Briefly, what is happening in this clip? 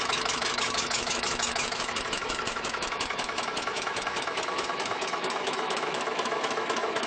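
A Listeroid single-cylinder diesel engine winding down after being shut off. Its rhythmic beat slowly spaces out and grows quieter as the flywheels coast.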